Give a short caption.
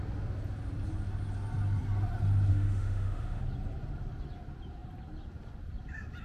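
Road traffic passing on a city boulevard: engines and tyres swell and fade several times as vehicles go by, one of them a passenger jeepney.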